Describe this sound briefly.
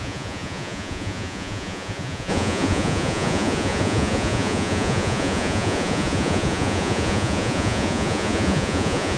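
Steady rushing of running water from a mountain stream.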